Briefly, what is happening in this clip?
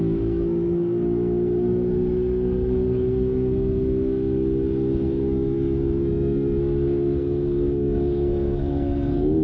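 Honda Biz's single-cylinder four-stroke engine running under way, a steady drone that climbs slowly in pitch.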